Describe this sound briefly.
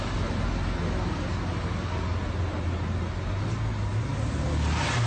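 Steady city street traffic with a low engine rumble.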